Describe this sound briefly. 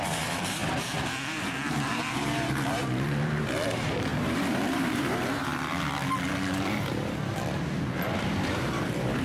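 Several motocross bike engines revving up and down as the bikes race over the dirt track, the revs of different bikes overlapping and rising and falling with throttle and gear changes.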